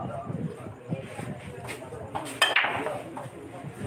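Pool break shot: the cue ball slams into the racked balls with a sharp clack about two and a half seconds in, followed by a brief clatter of balls knocking together as the rack scatters.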